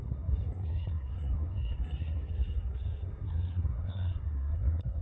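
A bird calling a run of about eight harsh, evenly spaced notes, roughly two a second, that stop near the end, over a steady low rumble. A single sharp click comes just before the end.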